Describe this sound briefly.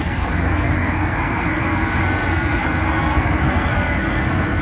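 Steady low background rumble outdoors.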